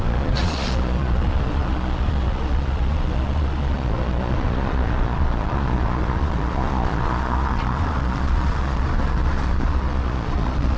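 City street traffic: a steady low rumble of cars passing on the road, with wind on the microphone and a short hiss about half a second in.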